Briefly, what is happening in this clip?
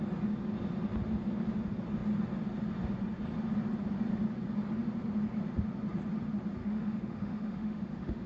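Container freight train hauled by two E494 electric locomotives running across a viaduct: a steady rumble of wagons on the rails with a constant low hum.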